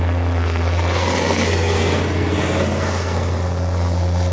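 Leopard 1 tracked armoured vehicle's diesel engine running as it drives past through mud, loudest about two seconds in and then fading as it moves away.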